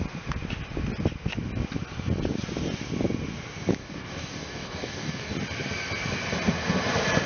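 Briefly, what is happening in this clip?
Electric multiple unit passing through the station at speed.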